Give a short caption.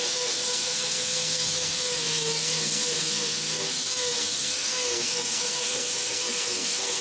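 Angle grinder with a sanding disc grinding a steel knife blade: a steady motor whine over a hiss of abrasion, throwing sparks.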